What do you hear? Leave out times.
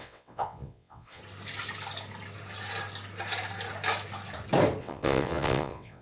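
Kitchen clatter of dishes and cutlery: plates, bowls and utensils clinking and knocking in quick irregular bursts.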